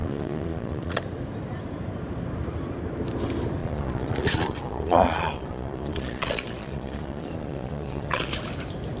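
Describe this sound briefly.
Body-mounted microphone picking up clothing rustle, brush and footsteps as an angler climbs down rocks at the water's edge holding his rod, under a steady rumble, with scattered sharp clicks.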